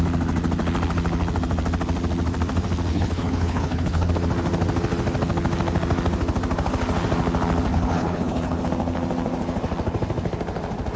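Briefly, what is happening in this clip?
Helicopter hovering close by, its main rotor beating fast and evenly over a steady engine drone.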